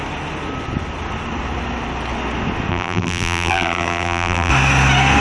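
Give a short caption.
Roll-off truck's diesel engine running under load to drive its hydraulic hoist as a container is loaded.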